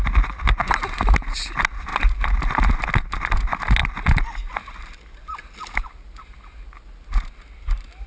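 Handling noise from a wearable camera being moved: a quick run of knocks and rustling for about five seconds, then a few fainter clicks.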